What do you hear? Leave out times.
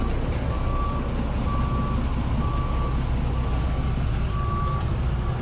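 Semi-truck diesel engine running, heard from inside the cab.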